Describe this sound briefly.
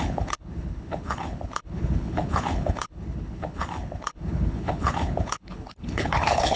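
A dog crunching and chewing a dry cracker, with crisp cracking bites and wet mouth sounds.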